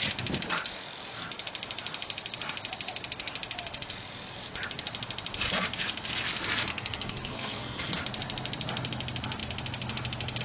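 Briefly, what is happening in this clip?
Impact lawn sprinkler clicking as its single water jet sweeps across the grass.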